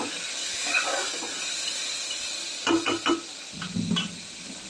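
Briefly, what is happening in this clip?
Chana dal sizzling as it fries in hot oil in a pressure cooker, stirred with a metal ladle that scrapes and now and then knocks against the pot.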